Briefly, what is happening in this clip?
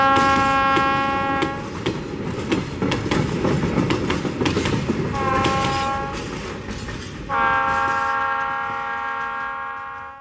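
ČD class 751 diesel locomotive with its six-cylinder ČKD engine, hauling a freight train past: the engine grows louder as it approaches, and the wagons' wheels click over the rail joints.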